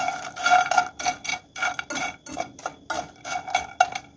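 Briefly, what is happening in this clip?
Metal spoon stirring and scraping dry toasted bread croutons around a non-stick frying pan: a rapid run of clicks and scrapes with a ringing metallic tone.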